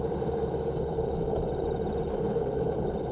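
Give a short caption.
Motorcycle running steadily on the move.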